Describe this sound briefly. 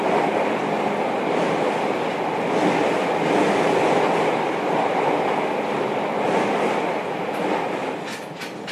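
Running sound of a JR Kyushu 303 series electric train heard inside the motor car.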